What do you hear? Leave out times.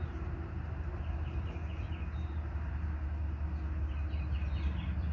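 Outdoor ambience: a steady low rumble.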